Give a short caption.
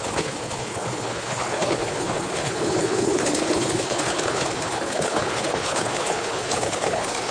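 HO scale model trains running on the track.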